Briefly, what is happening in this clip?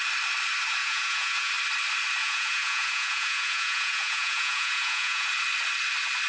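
Metal lathe turning a steel shaft, its cutting sound played back at triple speed: a steady high hiss with a thin whine.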